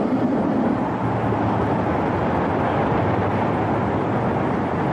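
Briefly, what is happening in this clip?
Light rail tram passing close by: a loud, steady rush and rumble of wheels on track.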